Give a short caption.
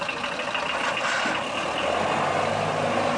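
Mercedes-Benz Unimog's diesel engine running at low speed as the truck crawls over rough off-road ground.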